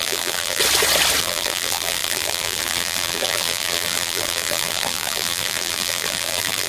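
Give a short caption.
A thin stream of water trickling over a layered rock ledge and splashing into a shallow pool, a steady splashing hiss.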